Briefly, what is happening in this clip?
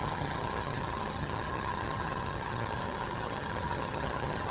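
Mitsubishi Adventure's gasoline engine idling steadily with the air conditioning on while it warms up, with a slight shake at idle that the mechanic judges normal.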